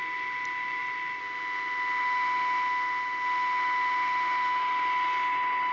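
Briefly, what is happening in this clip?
Transistor AM radio under repair sounding through its speaker.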